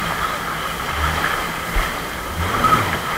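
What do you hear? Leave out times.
Jet ski engine running steadily.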